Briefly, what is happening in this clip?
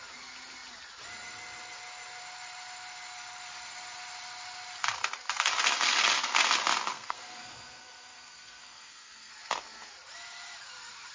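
Small Lego electric motors of a BuWizz-driven RC excavator model whining steadily as the arm and bucket work, the pitch shifting as motors stop and start.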